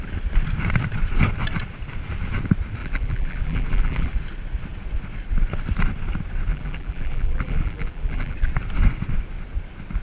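Mountain bike being ridden along a sandy singletrack trail: wind rumbling on the microphone, with tyre noise and scattered clicks and knocks as the bike rattles over bumps.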